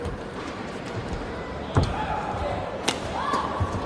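Badminton rally: racket strings striking the shuttlecock, two sharp hits about a second apart near the middle. Court-shoe squeaks and a steady hall murmur run underneath.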